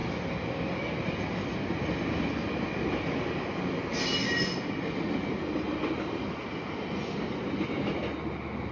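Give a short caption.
Sounder bilevel commuter train passing.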